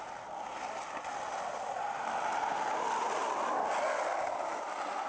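Skateboard wheels rolling on asphalt, a steady rumble that grows louder as the board nears, peaks about three seconds in, then eases slightly.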